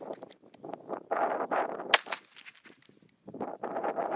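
A .22 Heritage Rough Rider single-action revolver with a 16-inch barrel fired once, a sharp crack about two seconds in. Small clicks and a rushing noise come before and after it.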